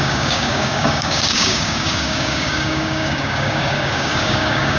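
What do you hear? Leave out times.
Kobelco 220 hydraulic excavator's diesel engine running steadily under load as the boom and bucket work.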